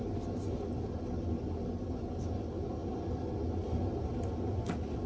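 A steady low rumble of background noise, with a few faint ticks and one sharp click about four and a half seconds in from metal tweezers handling a small paper word label.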